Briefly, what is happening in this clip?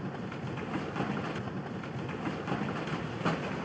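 Churning propeller wash from a cement carrier turning close in, with a string of sharp cracks and knocks, about half a dozen, as a small yacht's hull is crushed between the ship's stern and the quay.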